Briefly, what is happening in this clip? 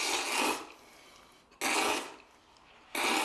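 A person slurping chewy jjolmyeon noodles.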